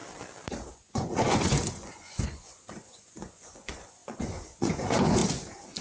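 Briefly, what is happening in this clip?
A run of thumps and thuds from a person running on gym mats, diving over a wooden vaulting box and landing on a padded crash mat.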